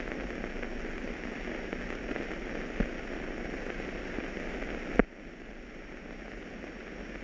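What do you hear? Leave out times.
Steady hiss and faint crackle of an old optical film soundtrack, with no dialogue or effects.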